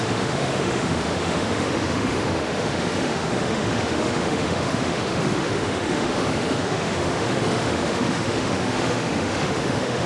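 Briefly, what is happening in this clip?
Steady, loud rushing noise like surf.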